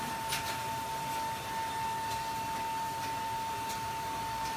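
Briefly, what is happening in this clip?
Heidelberg Eurobind 600 perfect binder running through its binding cycle: a steady mechanical hum with a high, even whine.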